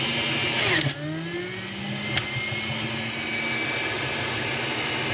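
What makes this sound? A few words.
juicer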